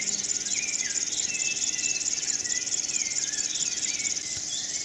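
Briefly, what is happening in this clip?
A dense, steady high-pitched chirring of meadow insects such as crickets.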